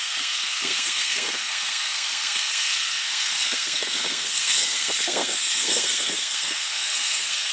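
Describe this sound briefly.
LB&SCR E4 0-6-2T tank steam locomotive arriving at a platform, steam hissing steadily and growing louder as it draws near.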